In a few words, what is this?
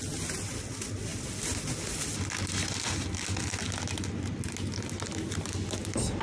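crinkling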